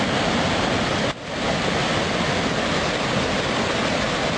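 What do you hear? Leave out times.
Flash-flood water rushing through a desert wash: a steady, dense churn of fast floodwater, with water pouring over a retaining wall.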